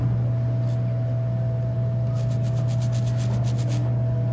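A small brush wet with isopropyl alcohol scrubbing the solder-ball side of a BGA chip, with a quick run of scratchy strokes near the middle. A steady low hum runs underneath.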